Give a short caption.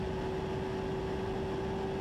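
Sport motorcycle engines running flat out in top gear at well over 300 km/h, under heavy wind roar. The engine note climbs slowly as speed builds.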